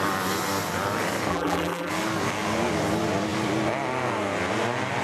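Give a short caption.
Sidecar motocross outfits' engines racing. Several machines overlap, and their pitch keeps rising and falling as the throttles open and close.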